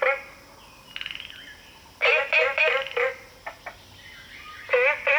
蓮華池藥用植物標本園, Nantou County - Frogs chirping
birds and Insects sounds, Ecological pool, Frogs chirping
Zoom H2n MS+XY
Yuchi Township, 華龍巷43號, 26 April, ~07:00